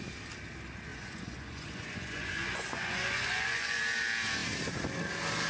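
Snowmobile engine running, getting louder about halfway through, its pitch rising and falling.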